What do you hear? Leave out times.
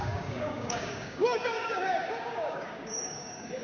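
Basketball bouncing on a sports-hall floor, with players' voices and shouts echoing through the hall.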